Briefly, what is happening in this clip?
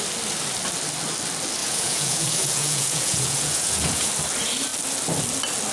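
Food in red sauce sizzling in a hot stone platter: a steady, rain-like hiss.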